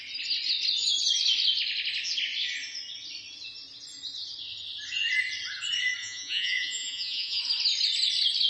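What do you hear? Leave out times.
Many small birds chirping and twittering at once, a dense, unbroken chorus of overlapping high calls and trills.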